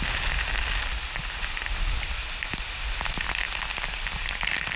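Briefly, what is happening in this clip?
Waterfall spray spattering on a GoPro camera, a dense run of droplet hits over a steady rush of falling water.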